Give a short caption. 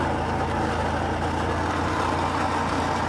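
Honda Rancher ATV's single-cylinder engine running steadily as the four-wheeler drives along pushing a snow plow.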